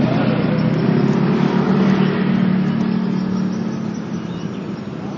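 A motor vehicle engine running with a steady low hum, fading away over the last couple of seconds.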